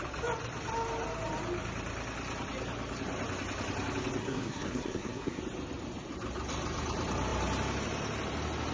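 Diesel engine of a mobile crane running steadily while the crane works, growing louder about two-thirds of the way in.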